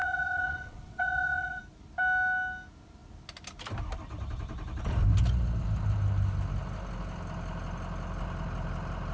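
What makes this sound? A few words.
diesel engine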